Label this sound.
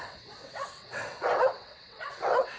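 dog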